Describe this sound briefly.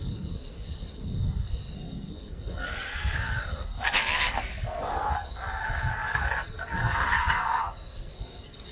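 Kookaburras calling.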